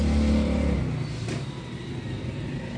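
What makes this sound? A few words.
vehicle engine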